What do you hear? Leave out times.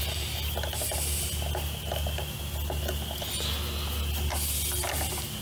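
Hand screwdriver with a T15 Torx bit turning a screw into the sheet-metal panel of a Hypertherm Powermax 65 plasma cutter: a run of small, irregular clicks and ticks from the bit and screw.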